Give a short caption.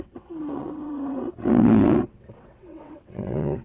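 Swans honking.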